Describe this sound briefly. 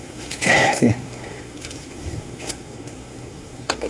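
Hand tools cutting and clearing wild rose stems and roots: irregular sharp clicks, snaps and metallic clinks.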